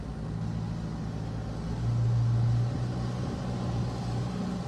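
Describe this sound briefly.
Kubota M59 backhoe loader's diesel engine running.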